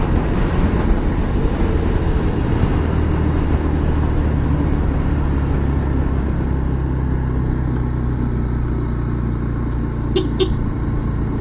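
Yamaha FZS V3's 149 cc single-cylinder engine running steadily as the bike rides downhill, with wind noise on the microphone. Two short high blips about ten and a half seconds in.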